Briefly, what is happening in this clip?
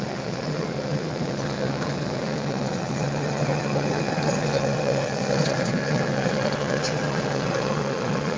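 Steady low engine-like drone over a loud, even wash of hall noise.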